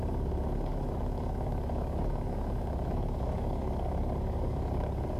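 Linhai Big Horn 400 UTV engine idling steadily while it warms up.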